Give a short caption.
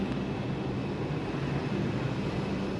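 New York City Subway R142-series train running in the station with a steady loud rumble and faint whines.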